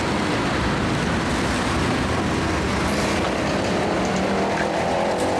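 Steady, loud rushing noise with no pauses, with faint voices coming in near the end.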